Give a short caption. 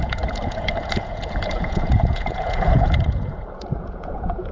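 Underwater sound picked up by a camera beneath the surface: a low, muffled water rumble with scattered clicks and crackles.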